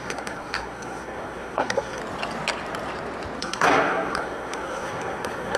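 Scattered light taps and clinks of a metal spoon and other utensils against a bowl and plates, with one sharper clink about three and a half seconds in.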